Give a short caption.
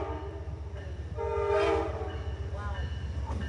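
Amtrak passenger train led by a GE P42DC Genesis diesel locomotive, sounding its multi-chime air horn in a series of blasts.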